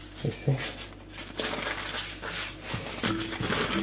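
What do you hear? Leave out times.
Parchment paper rustling and crinkling as a sheet of puff pastry is unrolled and peeled off it by hand.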